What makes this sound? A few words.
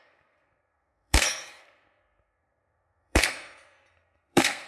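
rifle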